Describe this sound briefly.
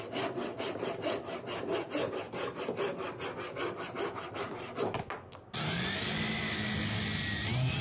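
Scroll saw's thin vertical blade cutting through a thick hardwood block in fast, rhythmic strokes.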